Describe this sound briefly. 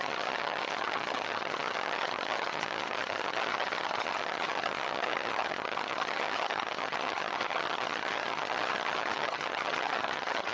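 Steady riding noise from a Can-Am three-wheeled motorcycle under way at road speed: a constant rush of wind over the microphone with a fine crackling texture, and no clear engine note above it.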